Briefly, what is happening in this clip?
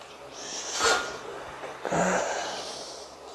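Engine stand being turned by hand to flip a rotary engine's front iron.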